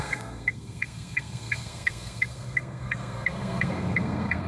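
Car turn-signal indicator ticking evenly, about three ticks a second, over the low hum of the electric car driving, heard inside the cabin. The sound cuts off abruptly near the end.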